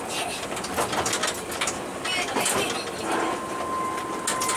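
Tokyu Setagaya Line 300-series tram running, heard from the cab: a string of clicks and knocks from the wheels on the track and the car body, over a steady running noise, with a steady high whine from about three seconds in.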